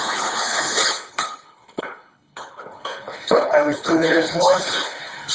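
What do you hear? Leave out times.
Hand-operated plastic suction pump emptying a toilet bowl.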